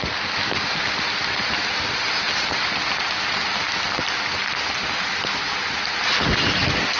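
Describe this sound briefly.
Steady rain falling, with scattered sharp drop taps, over the rushing of a rain-swollen creek.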